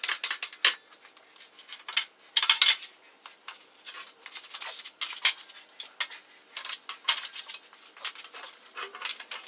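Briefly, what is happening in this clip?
Steel pallet jack being dragged, tipped and lifted into position: repeated metal clanks, knocks and rattles.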